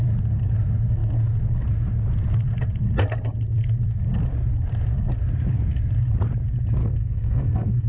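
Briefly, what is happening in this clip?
Wind buffeting the microphone of a handlebar-mounted action camera on a moving road bike, a loud steady low rumble mixed with tyre noise on asphalt.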